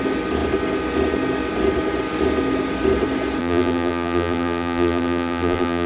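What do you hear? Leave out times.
Glowforge Basic laser engraver starting and running a print job, its internal fan off and exhaust drawn by an inline fan at half speed.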